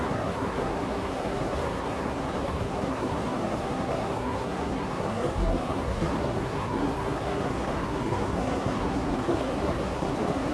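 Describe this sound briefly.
Steady, even rushing noise with no distinct events: a continuous ambience bed.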